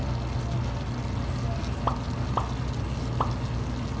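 Pork and chillies simmering in coconut milk in a stainless steel wok over a steady low hum, with three short clicks near the middle as black pepper is ground over the pan from a pepper mill.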